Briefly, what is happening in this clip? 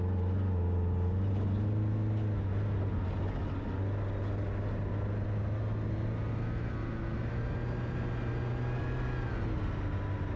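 Porsche 944's four-cylinder engine, heard from inside the cabin, pulling hard with the revs climbing and dropping over and over as the driver goes through the gears and lifts for corners.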